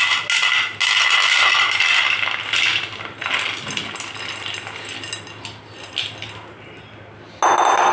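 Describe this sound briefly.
Crisp, freshly fried jhal nimki (diamond-shaped fried flour crackers) poured from a bowl onto a plate, clattering and rattling against each other; the dry clatter shows how crunchy they have fried.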